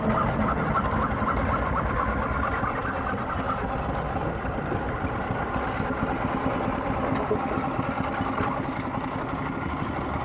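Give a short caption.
Miniature steam traction engines running steadily as they drive past one after another.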